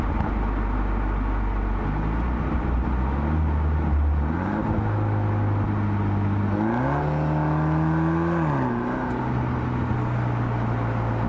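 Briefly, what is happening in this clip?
BMW F30 320i's turbocharged 2.0-litre four-cylinder engine running through an aftermarket Aura end-muffler exhaust while driving. It holds a steady drone at even revs, with two pulls where the note climbs.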